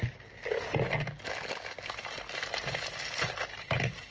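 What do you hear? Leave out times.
Rustling and crinkling of cereal packaging and a Weetabix biscuit being handled and crumbled over a bowl, with a few small knocks.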